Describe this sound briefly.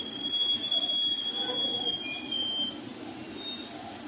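Busy street traffic and crowd noise from minibus taxis and motorcycles at a road construction junction, steady throughout.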